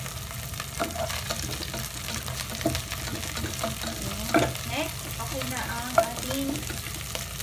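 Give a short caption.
Garlic and sliced onion sizzling in hot oil in a pot, stirred with a spatula that scrapes and taps the pan.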